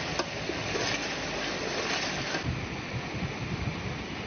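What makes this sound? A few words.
river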